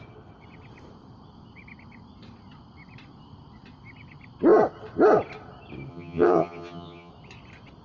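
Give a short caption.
Great Pyrenees giving deep alert barks while on watch.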